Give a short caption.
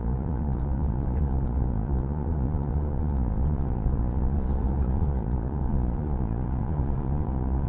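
Car driving along a city street, heard from inside the cabin: a steady low engine hum and road rumble.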